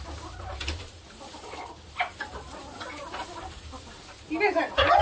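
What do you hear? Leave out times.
Domestic hens clucking in a flock.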